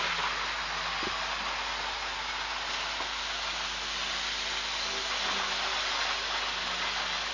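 Electric model train running along the track: a steady rolling hiss with a faint motor hum that comes and goes.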